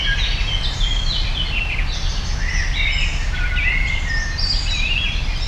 04:00 Berlin, Wuhletal - wetland / forest ambience